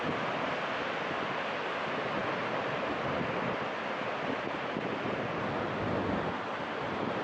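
Steady rush of ocean surf breaking.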